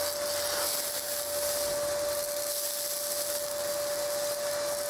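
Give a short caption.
Electric vacuum-type blower feeding air to a forge fire through a hose, running steadily with a high, even whine over a rush of air.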